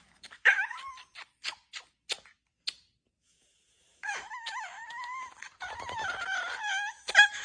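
Chihuahua howling: a few short yips and whines, then after a brief pause one long, wavering howl of about four seconds, broken by a sharp click near the end.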